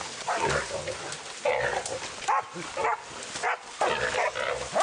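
Pig-hunting dogs barking repeatedly at a wild boar they have bailed, with the boar's rough squeals and grunts mixed in.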